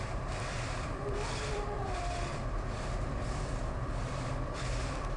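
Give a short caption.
Old tram running along its rails, heard from on board.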